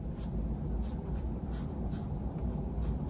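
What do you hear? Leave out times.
A paintbrush loaded with ink making quick strokes on textured paper.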